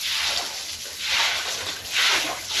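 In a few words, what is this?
scrubbing brush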